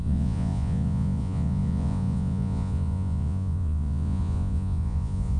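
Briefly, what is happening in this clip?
ATV engine running at idle while stopped.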